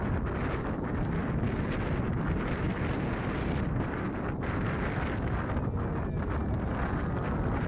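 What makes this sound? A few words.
wind noise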